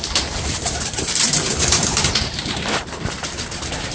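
Pigeons cooing steadily, with some rustling.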